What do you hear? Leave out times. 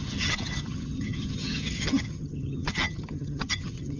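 Digging at a crab hole.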